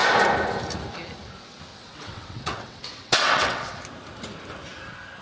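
ITW Spit Pulsa 800 gas-actuated nailer firing pins through steel deck sheet: two sharp shots about three seconds apart. Each shot is followed by a metallic ring from the deck sheet that fades over about a second.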